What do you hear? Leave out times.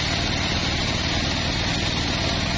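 Homemade band sawmill running steadily as its blade saws lengthwise through a large log: an even mechanical hum with a steady high hiss of the cut.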